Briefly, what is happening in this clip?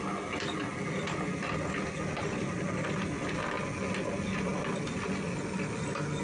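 H0e scale model of a C50 narrow-gauge locomotive running on model track: a steady whirr of its small electric motor and gearing.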